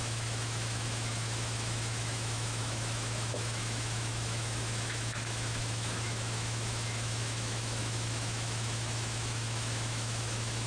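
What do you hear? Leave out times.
Steady, fairly loud hiss with a low hum beneath it and a few faint clicks.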